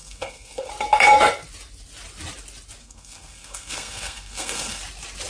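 Plastic wrapping crinkling while a rice cooker's inner pot and lid are handled and packed away, with one loud ringing clank about a second in as the pot knocks against the cooker.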